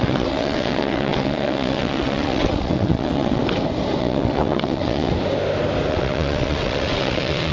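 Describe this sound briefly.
Longboard's urethane wheels rolling fast down an asphalt road: a steady, unbroken rolling rumble with some wind on the microphone.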